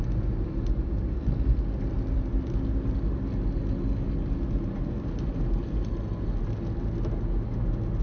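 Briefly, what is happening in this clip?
Car engine and road noise heard from inside the cabin: a quiet low hum while stopped.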